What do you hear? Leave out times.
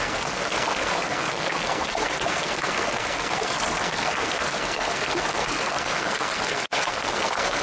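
A shallow river running over stones.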